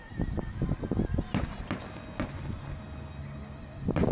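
Aerial fireworks bursting: a quick run of pops and crackles, then three loud bangs about half a second apart, and another cluster of bangs near the end.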